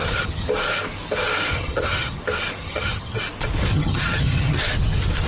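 Paintbrush bristles stroking paint onto a bare wooden beehive box, a run of short scratchy brush strokes about one every half second to a second. A low rumble joins in about two thirds of the way through.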